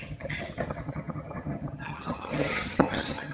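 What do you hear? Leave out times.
A voice speaking indistinctly throughout.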